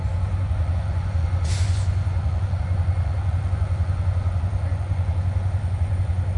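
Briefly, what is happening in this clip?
Steady low rumble of CSX diesel locomotives idling in the yard.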